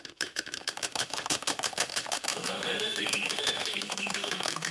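A spoon knocked rapidly and repeatedly against the edge of a container, about nine sharp taps a second, to shake a scoop of mayonnaise off into it. From about halfway, a man's voice holds one long note under the tapping.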